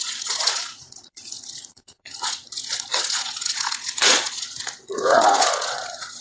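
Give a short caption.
Clear plastic wrapping on a new laptop rustling and crinkling as it is handled and lifted out of its box.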